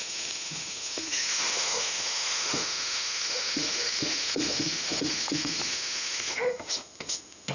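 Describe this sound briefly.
Fried lagman (noodles, pork and egg) sizzling in a kazan over a wood fire while a metal ladle scrapes and clinks, scooping it out.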